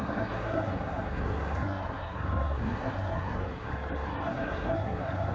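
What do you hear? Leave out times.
Can-Am Defender HD10 side-by-side's Rotax V-twin engine running at low trail speed, heard from inside the cab: a steady low rumble with a constant whine above it, the level swelling and easing a little with the throttle.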